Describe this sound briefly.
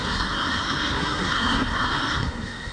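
Outboard motor running at cruising speed on a planing boat, with the hull rushing through the water and wind.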